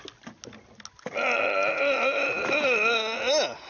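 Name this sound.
human voice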